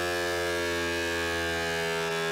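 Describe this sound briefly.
DS977 electric motor siren starting up after a few faint clicks.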